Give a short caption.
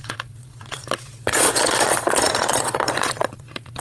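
Soft slate pencils being bitten and chewed, crunching in several bursts.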